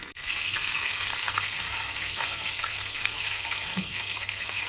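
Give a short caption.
Hot oil sizzling in a frying pan on a gas burner as a whole stuffed chicken browns and is lifted out, with a few light clicks of handling.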